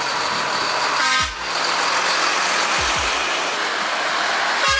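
Heavy truck driving by with steady engine and road noise, its horn tooting briefly twice: about a second in and again near the end.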